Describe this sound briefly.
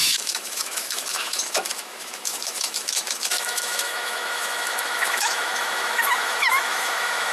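Handling noise of a bicycle rim and a tubular tyre.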